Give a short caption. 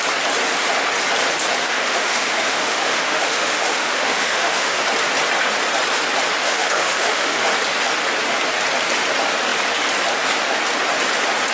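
Heavy rain falling steadily onto a wet surface: a dense, even hiss of drops with fine individual splashes, no letting up.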